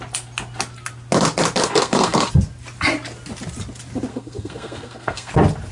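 Ferrets dooking while they play: bursts of rapid, clucking chuckles, densest about one and a half seconds in, with a single loud thump near the end.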